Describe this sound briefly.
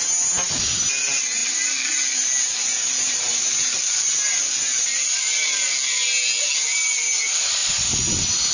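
Electric angle grinder with a thin abrasive cut-off disc cutting through chainsaw bar steel plate, a steady high-pitched whine of disc grinding on steel. The sound thickens and deepens briefly a few times as the cut goes on.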